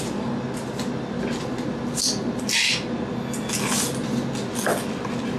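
Imarku 8-inch high-carbon stainless chef's knife slicing through a whole onion. It makes a couple of short crisp cuts about two and two and a half seconds in, and a sharp click about four and a half seconds in. The blade needs force to get through the onion.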